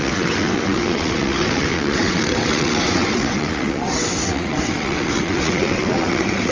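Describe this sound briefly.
Supercross dirt bikes running and revving around the track, a steady engine drone heard from the stands of a domed stadium, mixed with crowd chatter.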